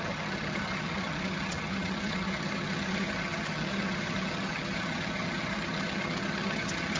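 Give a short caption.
Backhoe loader's diesel engine running steadily.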